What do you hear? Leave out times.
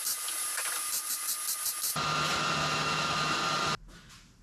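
Welding on a stainless exhaust manifold.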